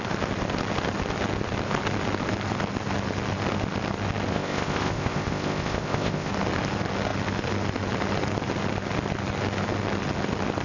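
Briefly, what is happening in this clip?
DJI F550 hexacopter's electric motors and propellers running in a steady hover-and-drift drone, a constant low hum with rushing wind noise over the onboard GoPro's microphone.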